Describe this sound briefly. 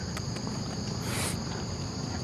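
Steady high-pitched insect drone, holding two constant shrill tones, with a few short faint chirps now and then and occasional soft taps.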